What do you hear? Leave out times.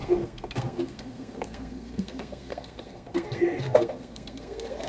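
Juki computerized sewing machine stitching, its needle running in rapid strokes.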